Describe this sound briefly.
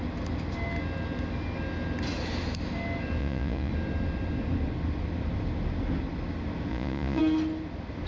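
Moka 14 series diesel railcar's engine idling steadily while standing at a station.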